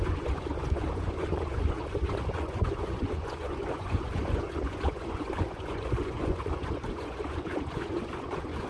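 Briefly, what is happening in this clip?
Steady rushing and lapping of water against the hull of a small electric boat under way, with a low rumble that comes and goes. No motor hum stands out.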